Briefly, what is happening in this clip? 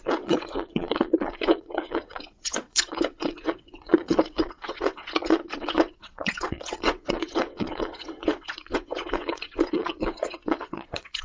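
A person chewing food close to the microphone: a steady run of wet smacking and crunching mouth sounds.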